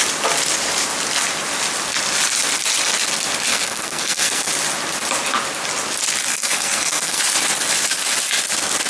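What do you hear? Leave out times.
Thin plastic wrap and disposable plastic gloves crinkling as hands peel protective film off a power adapter and its plug pieces.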